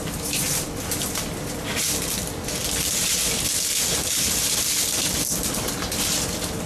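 Raccoons' paws rustling through dry fallen leaves: a run of irregular rustles that builds to its loudest in the middle and then eases off.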